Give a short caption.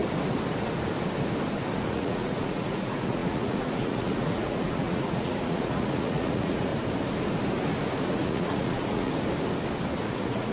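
Steady, even rushing noise with no pitch or rhythm, the masking layer of a subliminal audio track.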